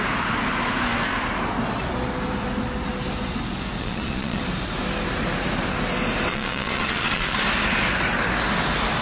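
Road traffic: cars passing on the road, with tyre and engine noise over a steady low rumble. One car swells loudest as it goes by about seven seconds in.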